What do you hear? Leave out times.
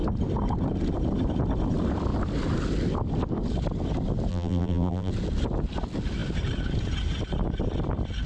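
Wind rushing over the microphone of a GoPro on a cyclocross bike ridden fast over bumpy grass and mud. Under it are the steady rumble of the tyres and frequent small knocks and rattles from the bike jolting over the rough ground.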